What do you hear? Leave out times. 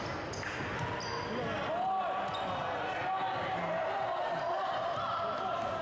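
Basketball dribbled on a hardwood gym floor during a youth game, with players' and spectators' voices echoing in the large hall. Three short, high referee whistle blasts sound at intervals.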